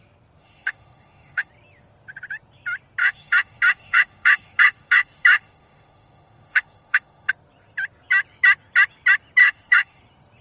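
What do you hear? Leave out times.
Turkey yelping: a few scattered notes and a quick cluster.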